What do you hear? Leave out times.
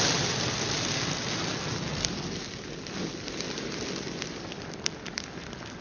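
Open fire burning a dry twiggy branch.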